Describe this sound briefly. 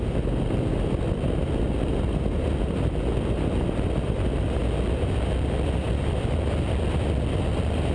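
Mazda MX-5 Cup race car's four-cylinder engine accelerating hard through the gears.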